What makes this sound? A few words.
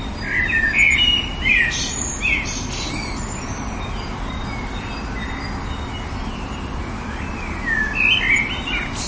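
bird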